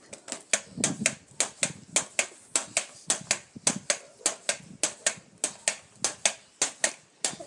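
Pogo stick bouncing again and again on hard paving: a quick, steady run of sharp clacks, several a second.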